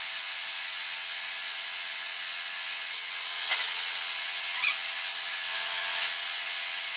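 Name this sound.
generator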